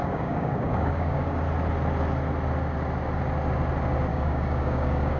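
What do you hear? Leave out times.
Bulldozer's diesel engine running steadily at working revs.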